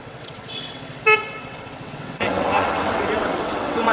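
A vehicle horn gives one short toot over faint street ambience about a second in. About two and a half seconds in, louder street noise with voices comes in.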